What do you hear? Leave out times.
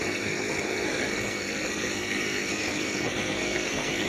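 Small grass-cutter engine fitted to a bicycle, running loud and steady while the bike is ridden.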